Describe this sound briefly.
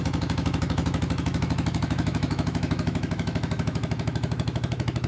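General Motors 1-71 single-cylinder two-stroke diesel engine running steadily at about quarter throttle, with a rapid, even firing beat.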